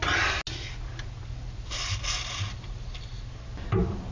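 Screwdriver working at the rusted mounting screws of a garbage disposal's sink mount: faint scraping of steel on metal, with a couple of sharp clicks near the end.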